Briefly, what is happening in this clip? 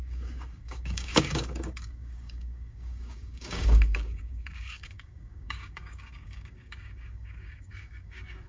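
Small clicks, scrapes and knocks of a plastic-and-metal model locomotive motor bogie being handled and reassembled on a workbench.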